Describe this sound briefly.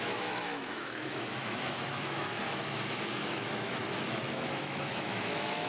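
A pack of B-Mod dirt-track race cars running at racing speed, several V8 engines overlapping and rising and falling in pitch as they rev through the turns and pass by.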